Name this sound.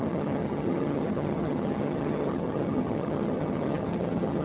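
jet engine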